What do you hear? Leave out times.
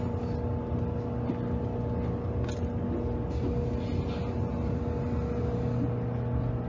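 Inside a JR Kyushu 783 series electric train car: a steady hum of several unchanging tones over a low rumble, with a few faint clicks.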